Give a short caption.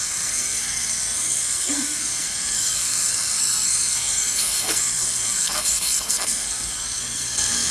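Samsung wall-mount air conditioner outdoor unit running on test: compressor and fan hum with steady tones, and a hiss of refrigerant gas blowing from the open high-pressure service port, a sign that the compressor is pumping normally.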